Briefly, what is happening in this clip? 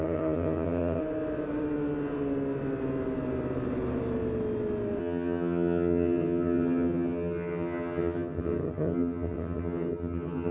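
Motorcycle engine running at steady revs.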